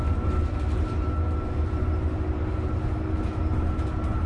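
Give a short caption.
Dennis Trident double-decker bus under way, heard from inside the lower deck: the Cummins ISCe diesel engine runs with a low drone while the axle whines with a high steady note that drifts a little in pitch.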